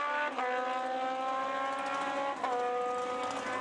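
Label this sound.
motorcycle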